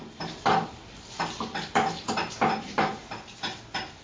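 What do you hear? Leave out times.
Meat cleaver chopping skinned chicken into curry pieces on a wooden tree-trunk chopping block, a rapid, steady series of sharp chops.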